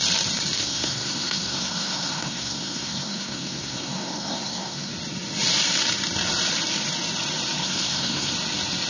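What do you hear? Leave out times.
Chicken thighs and smoked sausage sizzling in a frying pan on a camp stove.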